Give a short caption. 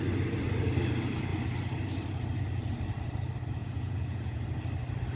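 Diesel-electric locomotive GEK4043 and its passenger coaches passing.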